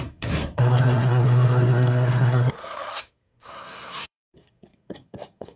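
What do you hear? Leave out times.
Metalworking hand-tool sounds.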